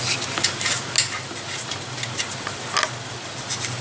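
Small metal clicks and taps as a hex screw and frame-lock parts are handled against a bicycle frame, with two sharper clicks about a second in and about three seconds in.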